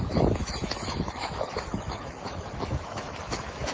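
Wind buffeting the microphone over a steady rush of muddy floodwater running across a road, with scattered small ticks.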